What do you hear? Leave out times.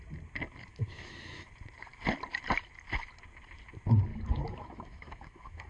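A diver's regulator breathing underwater.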